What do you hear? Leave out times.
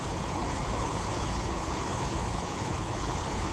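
Ikarus C42 microlight's engine and propeller droning steadily in flight, with wind rushing past.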